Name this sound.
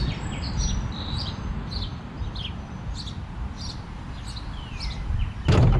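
lawn tractor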